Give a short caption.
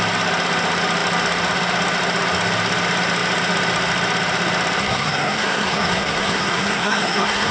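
2010 Ford Fusion Sport's 3.5-litre V6 idling steadily in neutral, warmed up for an automatic transmission fluid check, heard in front of the open hood.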